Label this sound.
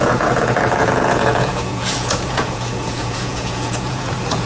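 rag wiping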